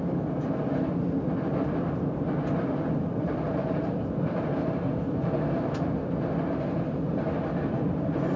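Electric commuter trains in a station: a loud, steady rumble with motor hum as a Keihin-Tohoku Line train pulls out from the next platform.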